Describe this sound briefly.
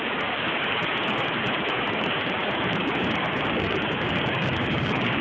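Steady wind rush on the microphone of a camera mounted on a 2002 Suzuki TL1000R sport bike at highway speed, with the bike's engine and road noise under it.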